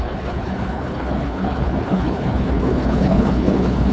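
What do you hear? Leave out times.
Berlin U-Bahn G1/1E small-profile train running, heard from inside the carriage: a steady rolling rumble with a whine that rises slowly in pitch as the train picks up speed.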